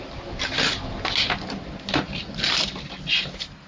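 Hands working on a car speaker frame, making a string of short, irregular scrapes and rustles.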